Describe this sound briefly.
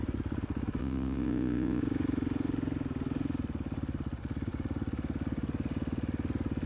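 Dirt bike engine idling, with a few brief swells in engine note.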